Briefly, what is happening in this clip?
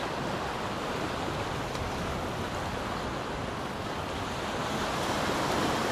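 Small ocean waves washing up a sandy beach.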